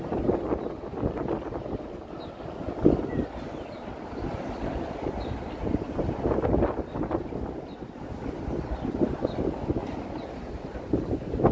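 Wind rumbling on a phone's microphone over general city street noise, uneven and gusty.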